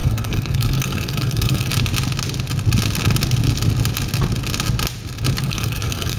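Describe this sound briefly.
Wood logs burning in an open fireplace, crackling with many irregular pops and snaps over a steady hiss and a low hum.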